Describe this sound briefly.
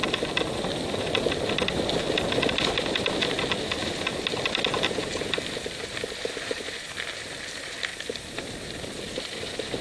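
Mountain bike rolling along a dirt trail: the tyres crunching over dirt and loose gravel, with small clicks and rattles from the bike.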